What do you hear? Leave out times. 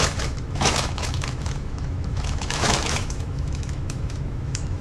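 Plastic-foil Cheetos snack bag being pulled open and crinkled by hand.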